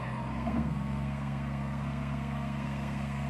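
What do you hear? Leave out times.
Gehl 7810E skid steer loader's turbocharged engine running steadily.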